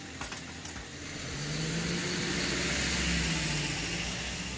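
A car driving past: its engine and tyre noise swells to a peak about three and a half seconds in, then fades. A few light clicks about half a second in.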